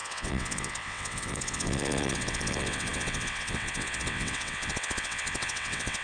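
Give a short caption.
Hammer blows on a red-hot strip of lawnmower-blade steel on an anvil, over the steady hiss of a gas forge and a fast, even ticking.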